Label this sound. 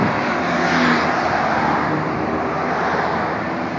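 motorcade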